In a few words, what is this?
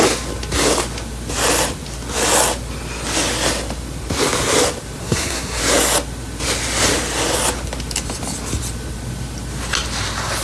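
brush on fur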